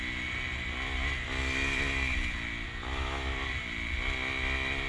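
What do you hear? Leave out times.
Small off-road vehicle engine running under load.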